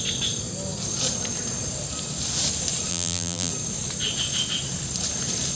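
Steady high-pitched insect chorus, crickets or cicadas chirring as one continuous drone with a thin steady tone in it.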